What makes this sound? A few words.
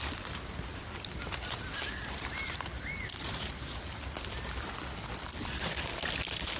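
leaf litter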